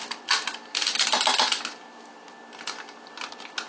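Light clicks and rustles from hands handling things at a kitchen counter: a quick run of small taps and crinkles about a second in, then a few fainter ticks.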